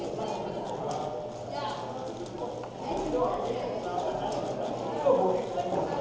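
Quick, irregular clicking and clacking of a 7x7 speed cube's plastic layers being turned by hand, with one louder clack about five seconds in, over a steady murmur of background chatter.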